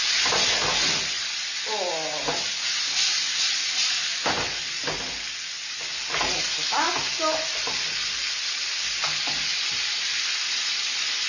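Cherry tomatoes and herbs sizzling in a hot skillet while being stirred with a wooden spoon, which knocks and scrapes against the pan now and then.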